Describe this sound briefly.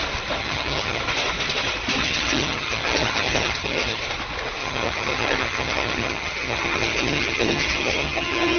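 Running noise of an Indian Railways express coach at about 100–110 km/h, heard through its open door.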